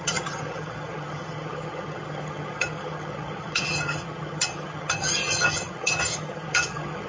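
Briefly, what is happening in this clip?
Metal spatula clinking and scraping against a stainless steel skillet as salmon and sauce are slid out onto a plate.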